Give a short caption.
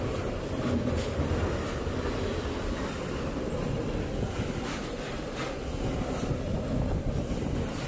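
Freight train of enclosed double-deck car-transport wagons passing close by.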